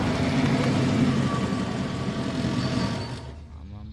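Car engine running as the SUV pulls up, fading out about three and a half seconds in.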